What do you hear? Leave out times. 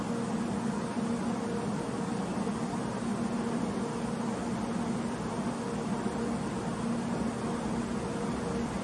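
Shinkansen bullet train passing through a station at high speed. A steady rumble builds as it approaches.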